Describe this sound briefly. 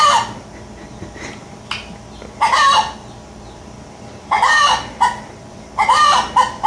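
Chickens clucking in short repeated runs of calls, played back through a tablet's small speaker, with a couple of brief pauses along the way.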